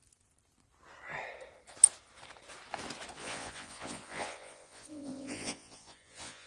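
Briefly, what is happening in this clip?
Breath blown into a small, just-lit fire of fatwood, birch bark and dry twigs to feed the flames: several blows.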